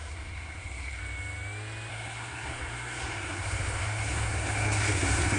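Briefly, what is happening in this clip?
A motor vehicle's engine running.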